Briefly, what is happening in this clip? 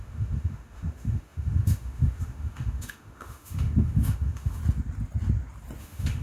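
Close-up chewing of food, an irregular run of low, wet mouth sounds, with sharp clicks of chopsticks against the dishes scattered among them.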